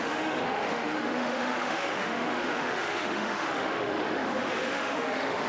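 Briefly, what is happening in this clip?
A field of winged sprint cars racing on a dirt oval, many engines at full throttle at once, their overlapping pitch rising and falling continuously as the cars pass through the turns and down the straights.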